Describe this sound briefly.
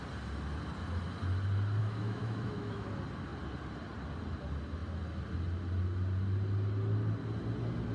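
Low, uneven background rumble.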